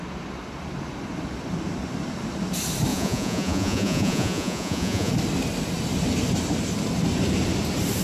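Two coupled ETR 103 electric multiple units (Alstom Coradia Stream) passing at speed along a platform. The noise of the train builds as it comes in, and from about halfway the wheels knock over rail joints roughly once a second.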